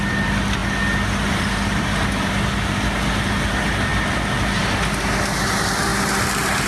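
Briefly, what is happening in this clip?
Vacuum truck running steadily, its engine and vacuum system drawing air through a suction hose lowered into a storm drain inlet: a constant drone with a steady whine on top.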